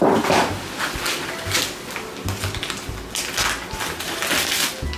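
Plastic packaging rustling and crinkling in irregular bouts as small parcels are handled and opened, the loudest a sharp rustle just after the start.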